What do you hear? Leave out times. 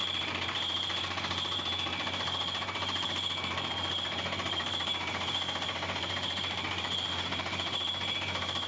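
Water well drilling rig at work: fast, steady pneumatic hammering of air-percussion drilling over the continuous run of the rig and compressor engines, with a steady high whistle.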